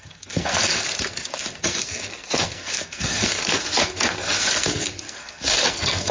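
Styrofoam packing blocks being pulled apart and broken off a boxed safe: irregular cracking and crunching, some strokes sharp and loud, with the plastic wrapping rustling.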